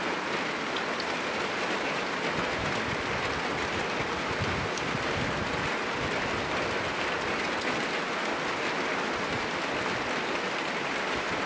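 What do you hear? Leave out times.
Heavy rain falling steadily on a roof, an even rushing hiss with scattered sharper drop ticks.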